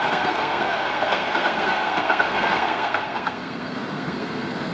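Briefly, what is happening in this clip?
Passenger train hauled by a Škoda-built ChS-series electric locomotive rolling through a station, its coaches' wheels running steadily over the rails with a thin high whine on top.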